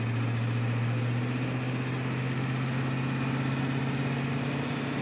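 Ford 7.3-litre IDI V8 diesel of a 1989 E-350 van pulling under acceleration up a hill, heard from inside the cab as a steady low drone.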